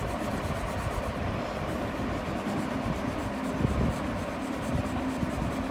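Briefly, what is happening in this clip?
Graphite pencil shading on drawing paper: quick, short back-and-forth strokes scratching over a steady background hiss.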